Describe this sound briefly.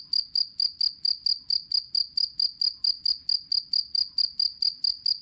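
Male two-spotted field cricket (jangkrik kalung, Gryllus bimaculatus) calling, its wings raised to sing.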